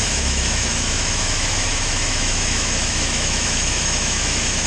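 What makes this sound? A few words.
car engine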